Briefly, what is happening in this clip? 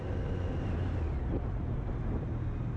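BMW K-series "flying brick" motorcycle engine running while the bike is ridden.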